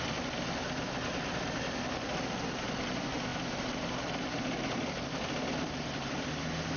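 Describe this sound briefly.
Engine and propeller of an ultralight Storch, heard from inside the cockpit: a steady, loud drone through the approach and landing.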